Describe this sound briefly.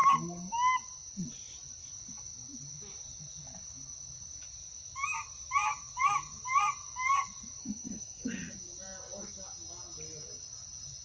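Baby macaque giving short, high calls.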